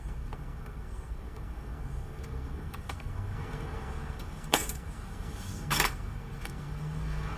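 Two sharp metallic clicks a little over a second apart, with a few fainter ticks, as small metal repair tools are handled and pressed against connectors inside an open Mac Mini. A low steady hum runs underneath.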